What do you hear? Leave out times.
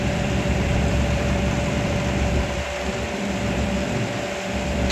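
Excavator's diesel engine and hydraulics running steadily under load.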